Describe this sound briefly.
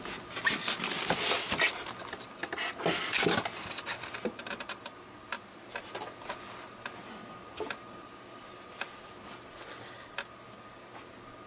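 Hands handling objects at close range: a short soft rustle.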